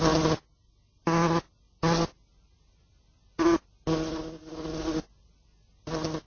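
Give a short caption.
Housefly buzzing, coming and going in bursts.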